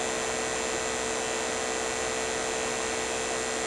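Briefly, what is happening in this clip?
HVAC rotary-vane vacuum pump running with a steady hum while holding a deep vacuum, around 12 microns on the gauge.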